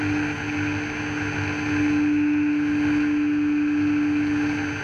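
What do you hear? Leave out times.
RC airplane's motor and propeller running, heard through a camera mounted on the plane, with a steady whine.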